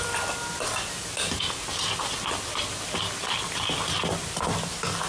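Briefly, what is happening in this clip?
A metal spoon stirring thick gram-flour batter in a stainless steel bowl.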